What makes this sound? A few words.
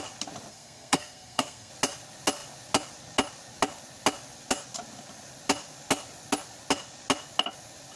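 hammer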